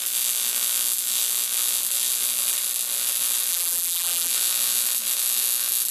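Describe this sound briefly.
An AC TIG welding arc from an AHP AlphaTIG 200X on 1/8 in aluminium flat stock, making a steady buzzing hiss as the bead is laid with hand-fed filler rod.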